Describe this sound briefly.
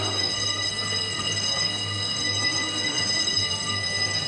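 A steady, high-pitched alarm tone sounding without a break over a low hum.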